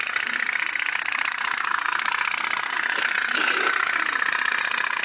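Toy pop-pop (putt-putt) steam boat running, heated by a candle flame: steam forming in its tin boiler pushes water out of the tubes in a rapid, steady putt-putt.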